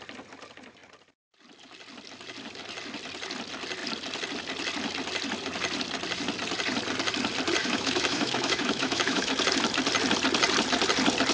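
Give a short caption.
Small Rider hot-air pumping engine running, with a steady rapid mechanical clatter from its crank and pump, and water splashing from the pump outlet.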